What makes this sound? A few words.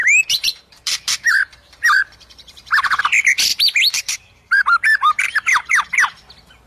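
songbird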